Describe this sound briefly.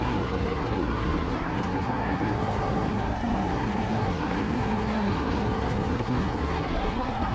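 Racing go-kart heard from onboard at speed.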